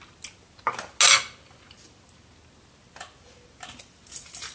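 A metal spoon clinking against a glass bowl, with one loud clatter about a second in. Scattered faint clicks and taps follow near the end.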